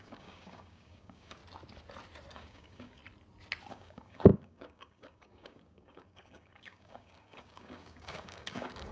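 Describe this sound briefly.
Close-miked eating sounds: a person chewing and crunching mouthfuls of spicy-sauced octopus and noodles, with many small wet mouth clicks.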